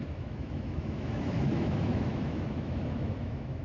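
Gentle sea surf washing, with wind rumbling on the microphone; the wash swells a little louder about halfway through.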